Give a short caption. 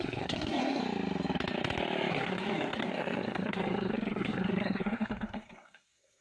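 Chainsaw running and revving.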